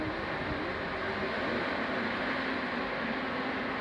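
Misting cooling fan running: a loud, steady rush of blown air and water spray from the fan and its spiral nozzle ring, over a faint low motor hum.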